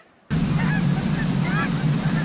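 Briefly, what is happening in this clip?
Canada geese honking.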